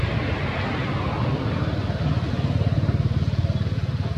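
An engine running steadily, heard as a loud, low pulsing rumble.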